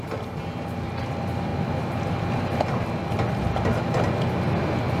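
A steady low rumble that slowly grows louder, under a few faint scrapes and taps of a silicone spatula stirring thick custard in a stainless steel double boiler.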